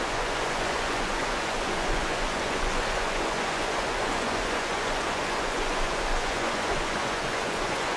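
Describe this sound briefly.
Shallow mountain stream rushing over rocks and riffles in a steady, even hiss of flowing water.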